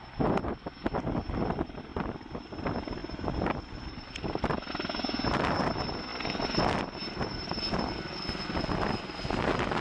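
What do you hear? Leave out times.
Sikorsky S-64 Skycrane twin-turbine helicopter flying past: the chop of its rotor blades over a steady high turbine whine.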